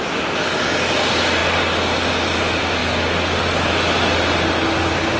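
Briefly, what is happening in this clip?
Airliner jet engines giving a steady, even rush.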